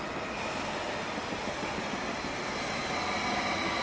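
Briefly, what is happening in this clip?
TILO Stadler FLIRT electric multiple unit running through the station: rumble and rail noise.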